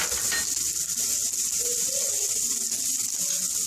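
Chopped onion, garlic, green chilli and freshly added diced tomato sizzling steadily in hot vegetable oil in a non-stick kadai.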